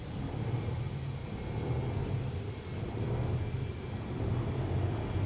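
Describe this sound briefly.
Low diesel engine rumble of a river cargo barge running, swelling and easing several times.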